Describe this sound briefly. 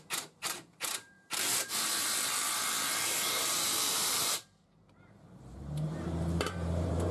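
AEG cordless impact wrench driving the lower control arm bolts: a run of short clicks and knocks.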